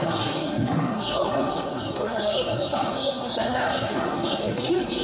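Hoofbeats of ridden Akhal-Teke horses moving on the soft sand footing of an indoor arena, mixed with indistinct voices.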